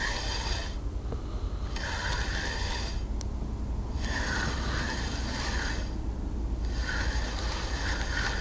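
Spinning reel being cranked to retrieve line, its gears whirring in four bursts of a second or two with short pauses between, a stop-and-go retrieve.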